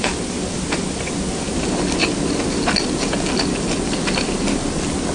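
Close-up chewing of a mouthful of miso katsu sandwich with the mouth closed: faint, irregular wet clicks and smacks, a few every second.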